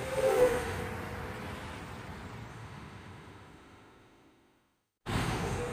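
Small quadcopter motors buzzing, dipping in pitch about half a second in, then fading away over several seconds. A second buzzing pass starts near the end.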